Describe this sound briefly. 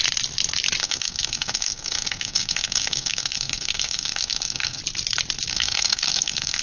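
Water from a hose spraying onto concrete: a steady, high-pitched spattering hiss full of fine crackling ticks.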